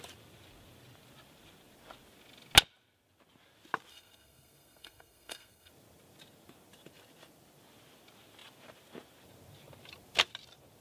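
Lengths of cut firewood knocking and clattering together as they are stacked by hand, with two sharp, loud wooden cracks, about two and a half seconds in and near the end.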